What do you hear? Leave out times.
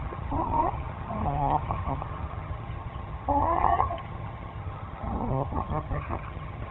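Chickens in a flock clucking, with several short separate calls.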